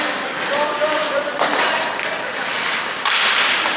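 Sounds of ice hockey play in an echoing rink: players' voices calling, a few sharp clacks of sticks and puck, and near the end a short, loud hissing scrape on the ice.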